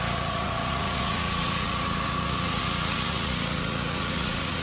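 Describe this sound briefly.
Pressure washer running steadily, its jet hissing as it sprays a truck's front bumper and grille.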